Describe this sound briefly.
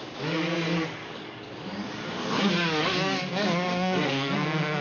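Single-cylinder two-stroke motocross engines, among them a 1998 Yamaha YZ250, revving hard and dropping back as the throttle is opened and shut over jumps and corners, the pitch rising and falling again and again.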